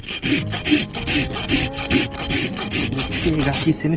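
Steel hoof rasp drawn back and forth across the sole and wall of a horse's dry, hard hoof, in quick scraping strokes about three to four a second.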